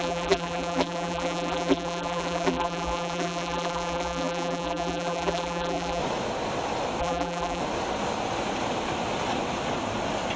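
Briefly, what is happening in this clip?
Diesel-hauled train running at speed, heard from an open carriage window right behind the locomotive: a steady mix of engine, wheel and rushing-air noise.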